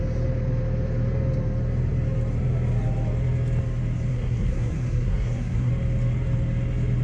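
Tractor engine running at a steady speed with a constant low hum, and a thin steady whine above it.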